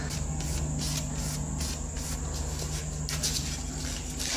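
Linen polishing pad charged with shellac and pumice rubbing briskly over a teak board, a quick regular swishing with a few louder strokes near the end. The pumice is being ground into the wood's open pores to fill the grain.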